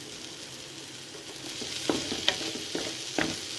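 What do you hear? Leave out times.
Maghaz (brain) masala sizzling as it fries in a pan.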